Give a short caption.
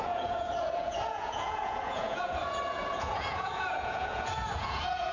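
A handball bouncing on a wooden sports hall floor, with spectators' voices echoing around the hall.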